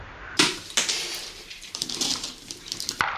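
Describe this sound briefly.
Close-miked crunching and chewing of Maltesers, malted milk chocolate balls with a crisp honeycomb centre, heard as a dense run of short crunches.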